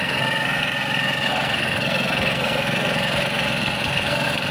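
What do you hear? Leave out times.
Motorboat engine running steadily under way, a constant drone with several steady tones.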